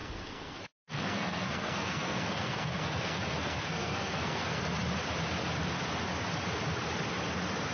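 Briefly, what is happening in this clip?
Steady rushing water.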